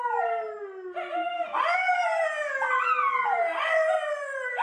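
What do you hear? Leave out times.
A brown poodle and a yellow Labrador howling along with a man who howls with pursed lips. The voices overlap in a long string of howls, each one sliding down in pitch.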